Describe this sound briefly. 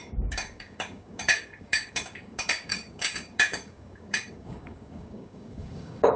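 A metal spoon clinking and tapping against glass and ceramic dishes while minced meat and garlic are scraped into a glass mixing bowl, in several bunches of sharp, ringing clinks.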